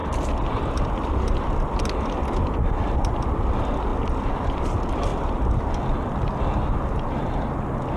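Mountain bike tyres rolling over a dirt singletrack: a steady rumble and hiss, with scattered clicks and rattles from the bike over the bumps.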